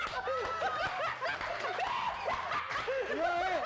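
Several men laughing loudly together, their laughs overlapping in a continuous hearty outburst.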